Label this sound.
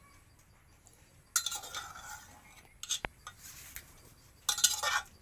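spoon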